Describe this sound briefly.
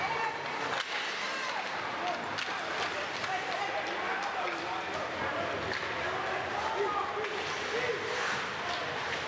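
Ice hockey game sounds: spectators chattering and calling out, with sticks, puck and skates clattering on the ice and boards.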